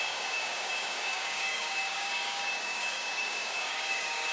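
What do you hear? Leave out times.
Three-rail O-gauge model trains running on the layout's track: a steady rolling rush of wheels on rails with a constant high whine and shorter tones that come and go.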